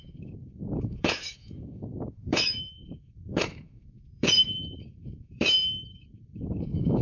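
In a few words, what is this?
pistol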